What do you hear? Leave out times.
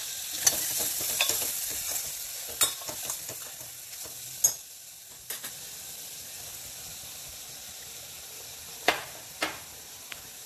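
Vegetables sizzling in hot oil in a pressure cooker while a spoon stirs them, clicking and scraping against the metal pot.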